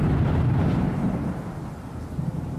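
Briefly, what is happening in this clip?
Thunder.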